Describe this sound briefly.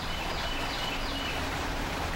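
River water running.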